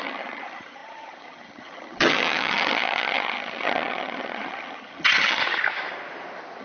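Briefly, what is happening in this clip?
Aerial firework shells bursting.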